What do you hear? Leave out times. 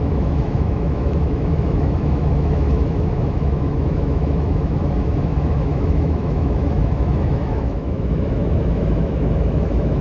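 Steady low rumble of engine and tyre noise from a vehicle driving along at road speed, heard from inside the vehicle.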